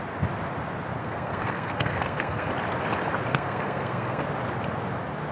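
Steady wash of shallow water, with a run of small light splashes in the middle as a dog steps through the shallows.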